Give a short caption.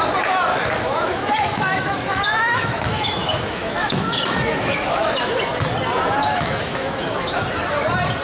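Basketball being dribbled on a hardwood gym floor, its bounces ringing in a large hall over a steady babble of crowd and player voices.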